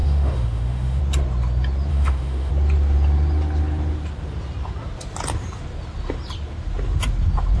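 A motor vehicle's engine rumbling past, strongest in the first half, with short bird calls and a few sharp clicks.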